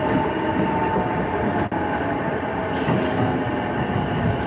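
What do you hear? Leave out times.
E233-series electric train slowing down.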